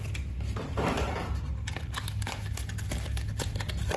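Cardboard window box and clear plastic tray of a die-cast toy helicopter being handled and pulled apart: crinkling and rustling of the packaging, with a few sharp clicks, one about midway and one near the end.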